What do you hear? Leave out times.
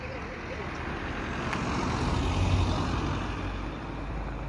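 A moving car's road noise.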